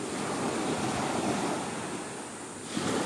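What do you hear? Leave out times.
Small waves breaking onto a pebbly shore.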